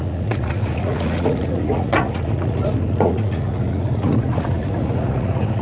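Party boat's motor running with a steady low drone, with a few short knocks and faint voices over it.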